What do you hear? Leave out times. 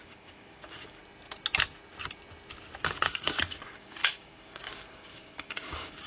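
Scattered light clicks, taps and scrapes of small parts and tools being handled on a workbench.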